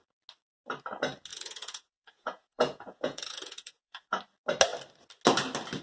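Socket ratchet working a connecting-rod cap nut: several short runs of fast ratchet clicks, with sharper single knocks of the tool between them.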